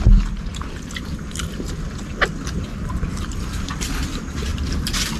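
Eating by hand: scattered small clicks of cooked clam shells being handled and picked apart, with chewing, and one dull thump just after the start.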